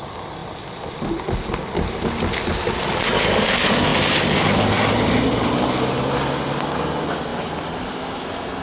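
A car passing close by on a wet road, its engine and tyre noise swelling to a peak about four seconds in and then fading away. A single sharp knock is heard about three seconds in.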